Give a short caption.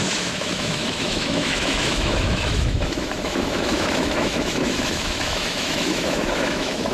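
Wind buffeting the microphone during a downhill run, over the steady hiss of skis or board sliding on snow.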